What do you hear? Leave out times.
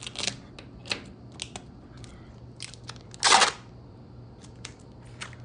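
Handling noise from a phone held against the hand or clothing: irregular sharp clicks, knocks and rustles on its microphone, some loud, over a faint steady low hum.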